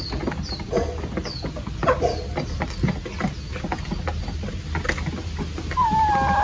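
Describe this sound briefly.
Chickens pecking feed from metal pans, a steady patter of beak taps.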